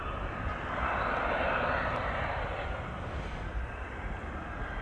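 Twin Pratt & Whitney PW615F turbofans of a Cessna Citation Mustang business jet running, a steady jet whine and hiss that swells louder about a second in and eases off again after about three seconds.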